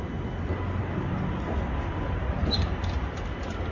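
Steady outdoor urban background noise: an even low rumble with a faint hum, with no distinct event standing out.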